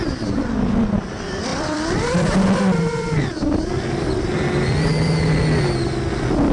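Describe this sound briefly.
Multirotor drone's electric motors and DAL 6045 tri-blade propellers, heard from the craft's own camera.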